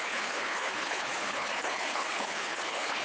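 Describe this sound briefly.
Audience applauding.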